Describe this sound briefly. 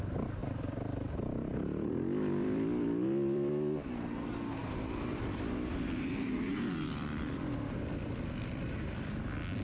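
2023 Yamaha YZ450F's 450cc single-cylinder four-stroke motocross engine under riding load, revving up and down repeatedly, its pitch rising in several long climbs.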